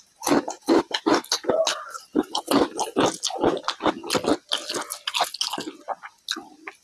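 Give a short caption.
Close-up eating sounds of a man eating rice and curry by hand: chewing and mouth smacks, with many short clicks and smacks of fingers working the rice.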